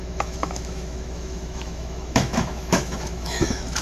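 Handling noise as plastic food containers and small items are moved about in a cardboard box: two light clicks under a second in, then brief knocks and rustles around two and three seconds in. A steady low hum runs underneath.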